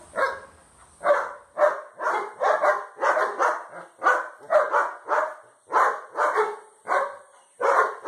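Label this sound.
dog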